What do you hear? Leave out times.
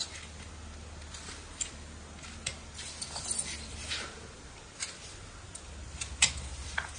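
Whittling knife slicing and shaving eastern white pine: short, sharp cuts and scrapes at an irregular pace, some louder than others, over a faint steady low hum.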